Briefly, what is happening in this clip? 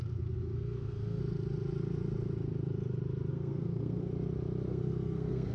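Pit bike engine running close up on the rider's own bike, revving up and down as it rides a dirt track, with the pitch rising and falling several times.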